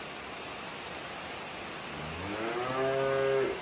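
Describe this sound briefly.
Steady hiss of rain.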